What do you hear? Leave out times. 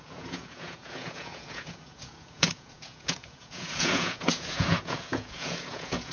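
Soapy sponges squeezed and pressed again and again in a sink full of suds: wet squishing and crackling foam, coming in irregular surges with sharp clicks.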